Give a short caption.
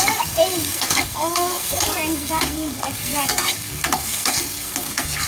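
Metal spatula stirring and scraping egg, garlic and prawns in a steel wok, with frequent sharp clicks of the spatula striking the pan over a steady sizzle of the food frying in oil.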